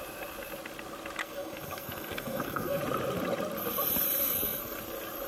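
Underwater ambience picked up by a diving camera: a steady rushing hiss of water and scuba divers' exhaled bubbles over a faint steady hum, with a single click about a second in.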